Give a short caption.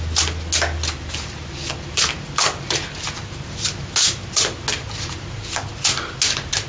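A deck of tarot cards being shuffled by hand.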